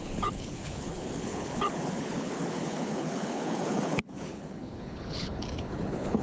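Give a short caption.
Surf washing up the beach, a steady rushing noise mixed with wind on the microphone.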